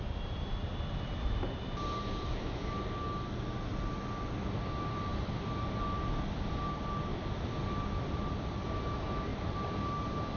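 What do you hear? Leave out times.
Airport ramp noise.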